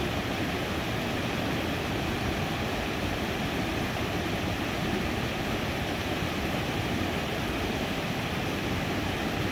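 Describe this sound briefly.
Small waterfall: a stream cascading over a rock ledge into a pool, making a steady, even rush of water.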